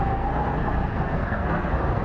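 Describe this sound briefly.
Go-kart motor heard from on board while lapping a track, its pitch climbing and falling again and again as the kart speeds up and slows for the corners, over a steady rumble.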